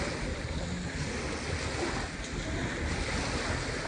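Small waves lapping and breaking on a sandy shore, the wash swelling and easing, with a low rumble of wind on the microphone.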